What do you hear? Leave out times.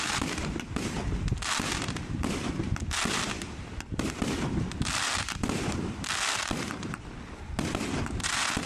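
Aerial fireworks shells bursting one after another in a display: sharp bangs throughout.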